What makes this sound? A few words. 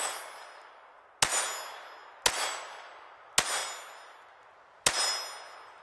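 pistol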